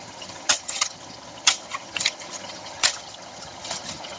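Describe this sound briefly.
Potato pieces sizzling in a wok over a wood fire while a spoon stirs them, with light clicks against the pan. After a cut, a cleaver chops into the husk of a green coconut.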